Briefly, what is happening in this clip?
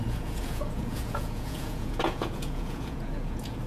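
A few light clicks and taps at the table.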